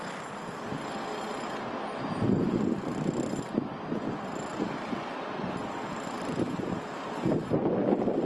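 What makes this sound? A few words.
train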